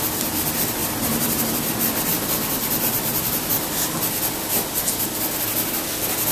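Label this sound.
pencil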